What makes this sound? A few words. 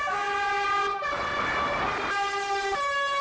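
truck horn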